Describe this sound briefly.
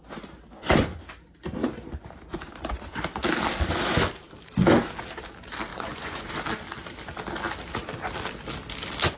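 A cardboard express envelope being torn open by hand along its tear strip: irregular tearing, crinkling and handling clicks.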